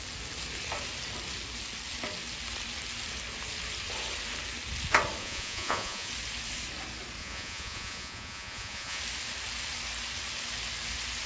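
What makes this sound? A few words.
griddle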